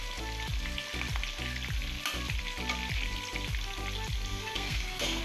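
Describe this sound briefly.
Chicken pieces deep-frying in hot oil in a wok, a steady sizzle. A metal spatula turns the pieces and clicks against the pan a couple of times.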